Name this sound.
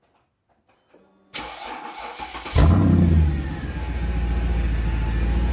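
car engine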